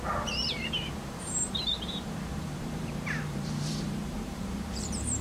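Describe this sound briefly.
European robin singing.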